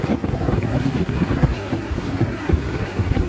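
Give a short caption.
Wind buffeting the microphone over a river boat's motor running steadily, a constant hum held at one pitch.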